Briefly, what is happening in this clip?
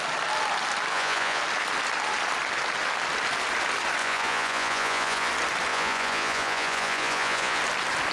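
A full theatre audience applauding.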